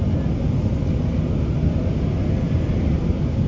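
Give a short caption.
Steady low rumble of engines and airflow inside the cabin of an Airbus A380-861 on descent.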